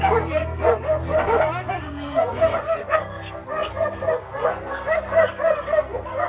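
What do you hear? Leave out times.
Many puppies and young dogs barking and yipping at once, their short calls overlapping without a break.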